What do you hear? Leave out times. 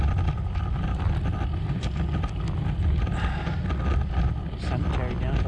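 Wind buffeting the microphone on a fast road-bike descent, a steady low rushing noise with the tyres rumbling on rough, cracked asphalt.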